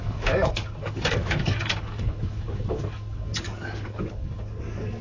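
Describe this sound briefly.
Sounds aboard a small fishing boat at sea: a steady low hum and water against the hull.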